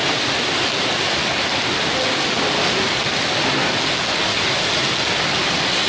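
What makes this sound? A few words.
rain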